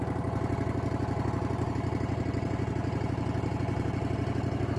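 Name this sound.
engine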